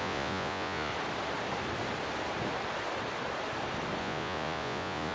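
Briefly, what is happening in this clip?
Ocean surf breaking and washing up the beach: a steady rushing of waves.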